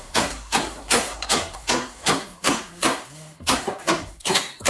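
Meat mallet pounding chicken breasts in a plastic bag on a kitchen countertop: hard repeated blows, about three a second, with a short pause a little past the middle.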